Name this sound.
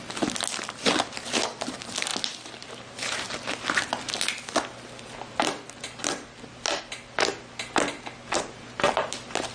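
slime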